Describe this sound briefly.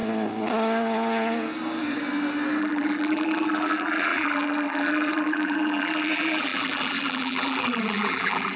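Renault Laguna BTCC touring car's naturally aspirated 2-litre four-cylinder racing engine at high revs, climbing at full throttle. The engine note holds high and steps up and down in pitch with each gear change, and several cars are heard in turn.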